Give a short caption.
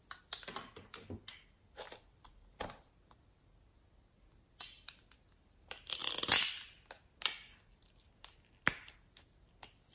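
Small cosmetic bottles and tubes handled close to the microphone: a scattered series of clicks, taps and short scraping rustles.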